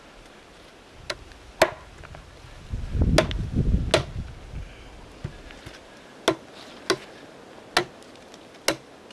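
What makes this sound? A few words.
knife chopping wood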